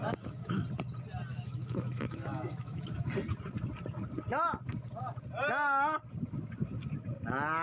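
People's voices letting out long, wavering whoops three times, louder each time and loudest near the end, over a steady low engine hum and scattered knocks.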